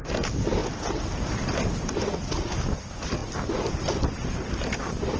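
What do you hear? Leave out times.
Wind buffeting the microphone of a boat-mounted camera on a rowing scull under way, with water rushing and splashing along the hull as the oars work.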